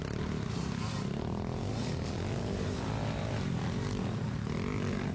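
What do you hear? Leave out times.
Several motocross dirt bike engines revving up and down as the bikes ride through a corner one after another.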